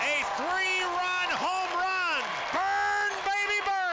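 A male baseball commentator's voice in long, drawn-out, rising-and-falling shouted calls as a hit goes fair, over faint crowd noise.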